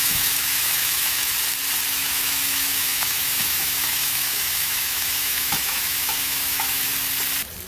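Slices of pork belly sizzling on a round grill pan, with a few light clicks of tongs turning them. The sizzle cuts off abruptly near the end.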